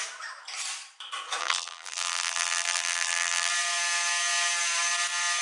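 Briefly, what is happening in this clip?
Small handheld electric power tool running at speed with a high motor whine.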